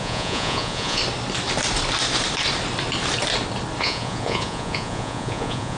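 A person chewing a mouthful of food, with wet smacking and clicking mouth sounds that are busiest in the middle.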